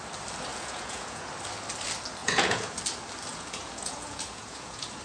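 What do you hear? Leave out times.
Battered shrimp deep-frying in hot oil in a wok: a steady sizzle full of fine crackling.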